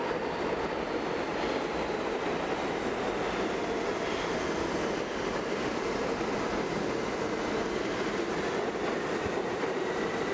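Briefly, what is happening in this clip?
R68/R68A subway trains running through an underground station: a loud, steady rumble and clatter of wheels on rails.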